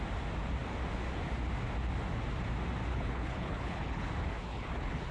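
Steady low rumble and hiss of outdoor background noise: wind buffeting the microphone with distant street traffic.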